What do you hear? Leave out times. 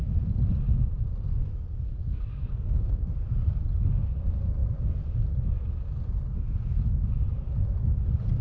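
Wind buffeting the microphone of a handlebar-mounted camera on a bicycle ridden into a headwind: a steady low rumble.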